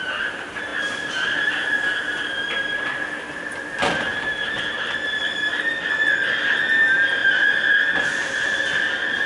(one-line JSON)
{"date": "2006-06-20 07:44:00", "description": "Brussels, Midi Station, screaming escalator.\nUne prise de son en souterrain, à Bruxelles, sortie de métro Gare du Midi, prendre lescalator qui va vers lAvenue Fonsny, il émet de bien belles stridences.", "latitude": "50.84", "longitude": "4.34", "altitude": "28", "timezone": "Europe/Brussels"}